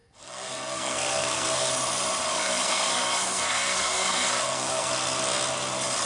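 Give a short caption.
Bench belt sander running with a steady motor hum and the rasp of copper being ground against the moving belt as the habaki is sanded to shape.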